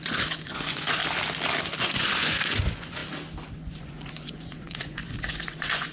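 Plastic wrapping on hobby boxes of baseball cards crinkling and tearing as the boxes are unwrapped by hand, heaviest over the first three seconds, then scattered rustles and ticks, with more crinkling near the end.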